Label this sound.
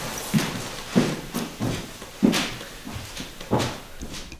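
footsteps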